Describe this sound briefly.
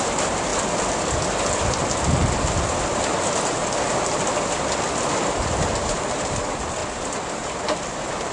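Hail falling hard on a deck, pelting a vinyl-covered barbecue and a patio table.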